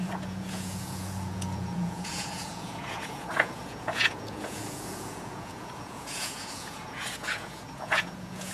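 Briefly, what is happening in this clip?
Paper pages of a paperback coloring book being turned and smoothed flat by hand: soft rustling and sliding with a few short ticks, over a faint steady low hum.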